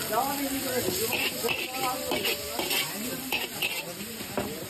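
Flat metal spatula scraping and knocking against a large steel wok as soya chunks and shredded cabbage are stir-fried, with sizzling underneath. The knocks come in an uneven rhythm, about two a second.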